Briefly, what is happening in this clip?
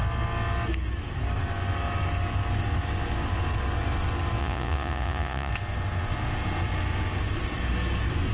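Race car engine running hard on track.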